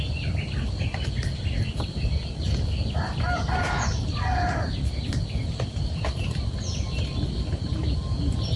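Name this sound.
rooster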